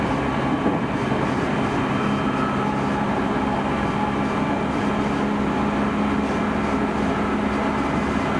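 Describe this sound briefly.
Meitetsu 3100 series electric train running along the line, heard from inside the car: a steady rumble of wheels on rail with the whine of the traction motors.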